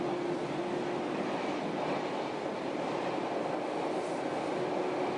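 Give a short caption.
413/455-series electric train heard from inside the passenger car while running: steady wheel and rail noise with the hum of its MT54 traction motors.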